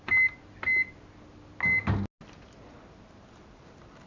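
Microwave oven beeping at the end of its cycle: a quick chirp, then three short high-pitched beeps, the last one followed by a low clunk.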